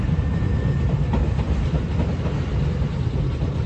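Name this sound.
train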